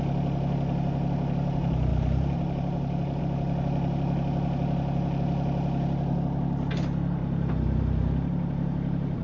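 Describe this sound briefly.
Compact tractor's diesel engine running under load as it carries a grapple full of logs, its pitch shifting a little several times.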